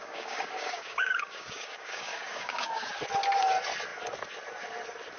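Workshop sounds played back sped up: scraping and clicking as thickened epoxy is worked with a plastic spreader and a wooden board is handled, with several short high-pitched sliding squeaks among them.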